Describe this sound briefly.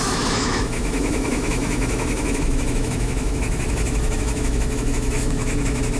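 Coloured pencil scratching on paper in short repeated shading strokes, over a faint steady hum.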